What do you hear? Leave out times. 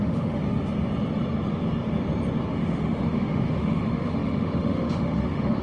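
Zurich S-Bahn electric commuter train running along the track, heard from inside the passenger car: a steady low rumble of wheels and running gear.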